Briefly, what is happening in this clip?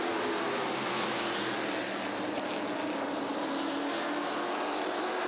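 Pro race trucks' crate V8 engines running at speed around the oval, a loud, steady drone with the engine notes shifting slightly in pitch as the trucks go by.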